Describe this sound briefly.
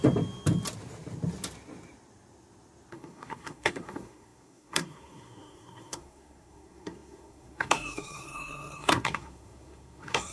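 Cold start of a 2009 Polaris RZR 800S in sub-zero cold: clicks from the key switch.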